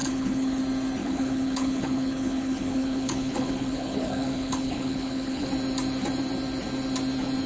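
Home-built CoreXY 3D printer's stepper motors running steadily as it lays down the first layer of a print, with a constant tone and faint ticks about every second and a half.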